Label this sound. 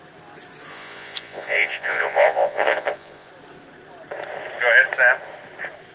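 speech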